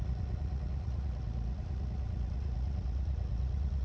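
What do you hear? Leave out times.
Wind buffeting the microphone: a steady low rumble that flutters without pause.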